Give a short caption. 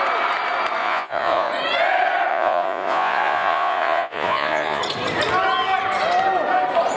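Basketball game sound in a gym: a crowd of voices shouting and cheering, with a basketball bouncing on the court.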